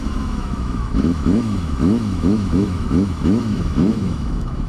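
Sport motorcycle engine running at low speed, with a run of about eight quick throttle blips, each a short rise and fall in pitch, through the middle seconds.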